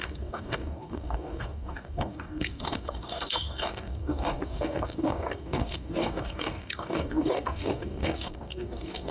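Close-miked crunch of teeth biting into a fresh cucumber slice about three seconds in, followed by rapid, crisp chewing crunches. Softer scattered mouth clicks come before it.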